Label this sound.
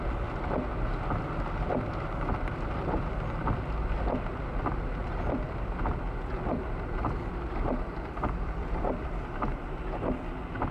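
turn signal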